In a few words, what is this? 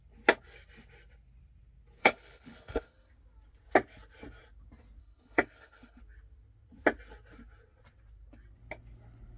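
knife chopping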